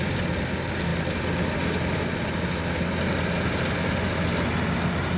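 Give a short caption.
Kubota DC-105X combine harvester's diesel engine running as it cuts rice.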